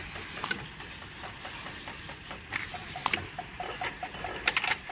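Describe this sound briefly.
Automatic wrap-around labeling machine running: steady conveyor and drive-motor noise with a thin high whine.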